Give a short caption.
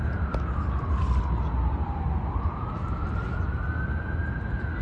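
Emergency vehicle siren in a slow wail.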